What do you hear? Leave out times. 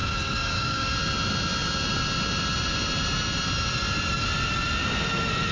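FPV drone's motors and propellers whining at a steady high pitch over a low rushing noise.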